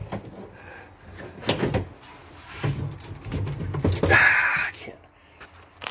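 Handling noise from a hand and handheld camera working inside a personal watercraft's hull: uneven knocks, clicks and rubbing, with a longer scraping rustle about three and a half seconds in.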